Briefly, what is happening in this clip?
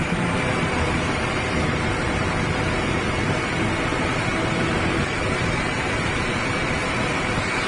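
Angle grinder running steadily with a high whine, its cut-off disc cutting through a threaded bolt.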